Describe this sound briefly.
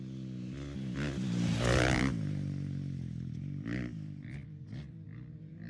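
Off-road racing dirt bikes passing at speed one after another, each engine swelling to a peak and fading away.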